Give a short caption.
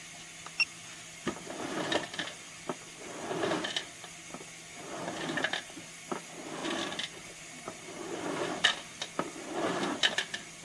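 Irregular clicks, knocks and short scraping rasps as a sewer inspection camera and its push cable are pulled back through a kitchen drain line, over a steady hiss and faint hum.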